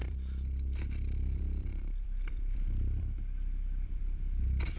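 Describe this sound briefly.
Handling noise from a GoPro in its waterproof housing being pulled out of a fabric bag: muffled rubbing and scraping against the bag.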